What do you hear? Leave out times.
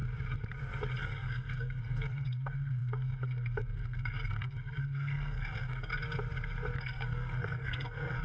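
Off-road race car's engine running hard, heard from inside the cabin, its note rising and falling with the throttle. Frequent knocks and rattles come from the car driving over rough, muddy ground.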